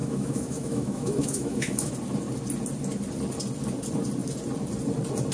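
Wood fire crackling: irregular sharp pops and snaps from burning logs over a steady low background.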